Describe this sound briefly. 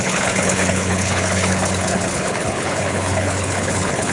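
Kubota SR40 rice combine harvester working through standing rice.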